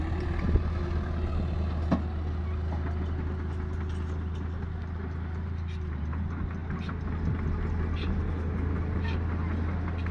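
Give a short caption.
Loaded light dump truck's diesel engine running steadily at low speed as the truck crawls over rough, muddy ground.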